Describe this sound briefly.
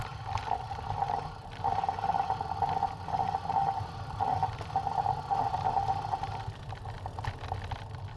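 Mountain bike riding over rough concrete and dirt, heard from the bike itself: a steady low rumble of tyres and frame.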